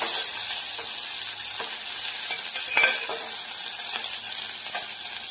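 Sliced onions and curry leaves sizzling steadily in hot oil in a pressure cooker, with a metal spoon scraping and clinking against the pot as they are stirred; one sharper clink about two and a half seconds in.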